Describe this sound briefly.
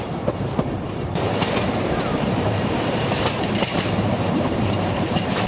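Narrow-gauge train's wagons rolling along, wheels clattering over the rail joints with scattered sharp clicks.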